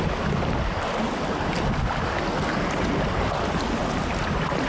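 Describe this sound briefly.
Sea water lapping and splashing around a sea kayak as it is paddled, with scattered small drips and splashes. Wind buffets the microphone, adding a low, uneven rumble.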